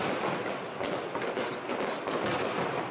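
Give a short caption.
Aerial fireworks display, a dense, unbroken barrage of shell bursts with many bangs overlapping one another.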